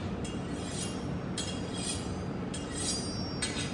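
A kitchen knife drawn along a honing steel, four metal-on-metal scraping strokes about a second apart, each with a brief ringing tone.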